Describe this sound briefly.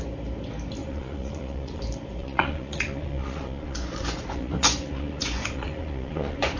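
Close-miked eating sounds of someone chewing fufu with egusi soup: scattered soft smacks and clicks of the mouth and fingers, over a steady low hum.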